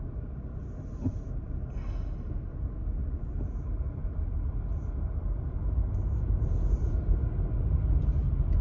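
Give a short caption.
Low, steady rumble of a car's engine and tyres heard from inside the cabin while driving on a wet, slushy road.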